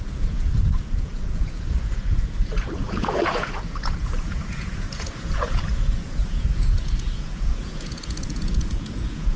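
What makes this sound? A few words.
water splashing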